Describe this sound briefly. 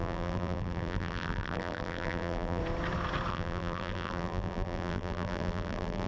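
1992 Mazda Miata's four-cylinder engine at full effort through an autocross run, its pitch climbing and dropping again and again as the driver accelerates, lifts and shifts. Short bursts of tyre squeal come from the R888 tyres in several corners.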